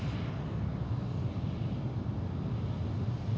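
Space Shuttle Main Engine, a liquid-hydrogen and liquid-oxygen rocket engine, firing at a steady level during a ground test: a continuous deep rumble, with a short hiss at the start.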